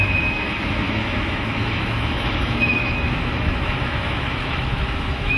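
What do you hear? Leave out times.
JNR Class EF64 electric locomotive running slowly through a depot yard with a low rumble.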